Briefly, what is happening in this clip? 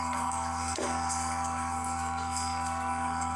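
Resun ACD80 diaphragm aquarium air pump running on DC power: a steady electric hum with a hiss of air.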